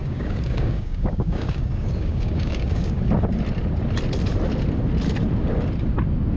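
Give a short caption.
Mountain bike riding a dry dirt trail: steady wind rushing over the microphone, with the tyres rumbling over the ground and frequent brief knocks and rattles from the bike as it hits bumps.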